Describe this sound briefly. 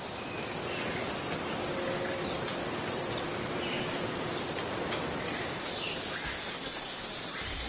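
Rainforest insect chorus.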